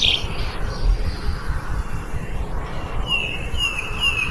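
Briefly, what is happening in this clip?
A small bird chirping.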